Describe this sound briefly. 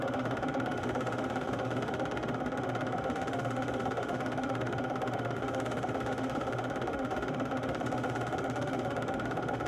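Film projector running with a steady mechanical whir and hum; the home-movie film itself carries no sound.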